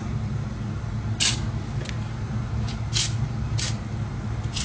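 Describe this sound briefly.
Aerosol can of PB Blaster penetrating oil sprayed in short squirts onto bolts and nuts.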